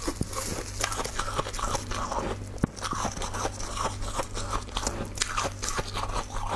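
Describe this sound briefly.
Close-miked biting and chewing of soft, snow-like white ice.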